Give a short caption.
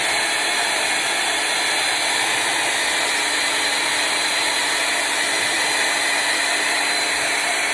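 Revlon handheld hair dryer running steadily, blowing air onto wet paint to dry it.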